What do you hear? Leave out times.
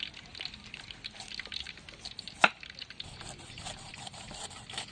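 A kitchen knife slicing the rind off a whole pineapple on a wooden chopping board: wet, crunchy cuts through the skin and a few sharp taps as the blade meets the board.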